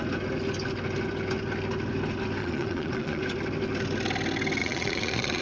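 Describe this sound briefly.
Scroll saw running steadily with a low motor hum, its blade reciprocating.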